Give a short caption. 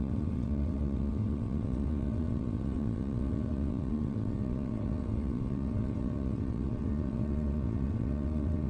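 Boeing 737-800's CFM56-7B turbofan engines running at climb power after takeoff, heard inside the cabin as a steady low rumble with several steady humming tones.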